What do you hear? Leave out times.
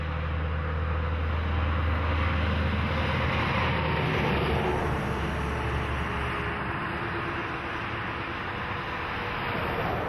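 Heavy diesel semi-trailer trucks and cars passing one after another on a highway, tyre noise and a low engine drone swelling and fading with each pass.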